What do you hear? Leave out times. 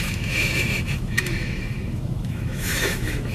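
Biting into an egg tart's pastry crust and chewing it, with a few small clicks and soft noisy swells.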